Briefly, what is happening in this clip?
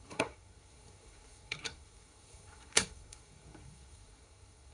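Scattered metal clicks and knocks as the three-jaw chuck of a Drummond B-Type lathe is loosened and a small timing pulley is taken out of its jaws.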